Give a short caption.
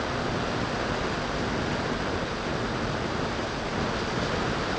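Steady loud rush of airflow on the microphone of a wing-mounted camera on a Bixler 2 foam model plane in flight, with its brushless electric motor and 8x5 propeller running underneath.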